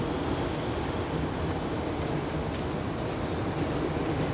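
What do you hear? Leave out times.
Freight cars of a long Union Pacific manifest train rolling past at speed: a steady rumble and rattle of steel wheels on rail.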